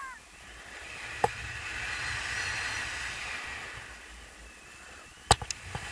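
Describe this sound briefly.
Wind rushing and buffeting over the camera microphone during a tandem paraglider flight, a steady rumbling hiss with a few faint whistling glides.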